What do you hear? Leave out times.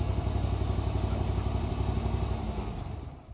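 Heavy diesel engine of earthmoving machinery running steadily at a constant speed, with a low, even note.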